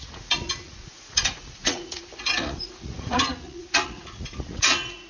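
Concrete mixer's tilt handwheel being turned to tip the steel drum upright: a run of metal clanks and clicks, roughly two a second, several followed by a brief ringing from the drum.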